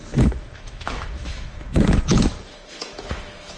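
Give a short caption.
A small FPV cinewhoop drone (GEPRC Cinelog 35) crashing and tumbling onto a tabletop.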